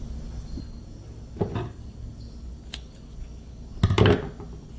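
Crickets chirring faintly and steadily. Over them come a few handling noises: a short rustle about one and a half seconds in, a sharp click near three seconds, and a louder rustle and knock about four seconds in.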